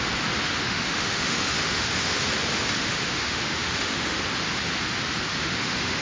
Tandel, Luxemburg - Longsdorf, wheat field in the wind
An einem Weizenfeld an einem windigen Sommertag. Der Klang des Windes in den bewegten Weizenähren.
At a wheat field on a windy summer day. The sound of the wind moving wheat ears.
Tandel, Luxembourg, 7 August 2012